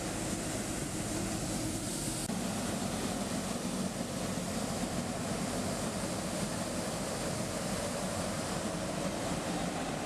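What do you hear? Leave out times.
Elgin Whirlwind vacuum street sweeper working: a steady, loud rush of its diesel engine, vacuum fan and spinning brooms on pavement as it drives.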